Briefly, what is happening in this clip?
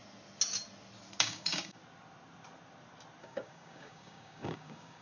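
Kitchen utensils knocking and clinking against steel cookware.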